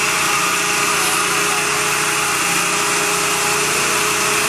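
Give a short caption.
An engine running steadily at the fire scene: a constant motor drone with a couple of steady hum tones.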